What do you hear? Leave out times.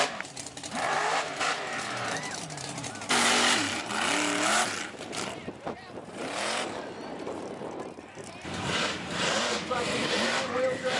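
Lifted off-road mud trucks with big tyres revving hard over and over, the engine pitch repeatedly climbing and falling, with loud rushing surges as they power through loose dirt.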